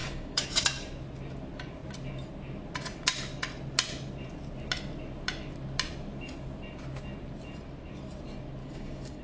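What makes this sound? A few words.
hand tools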